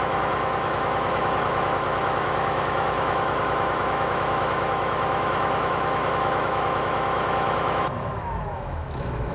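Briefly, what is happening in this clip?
Yanmar marine diesel engine idling.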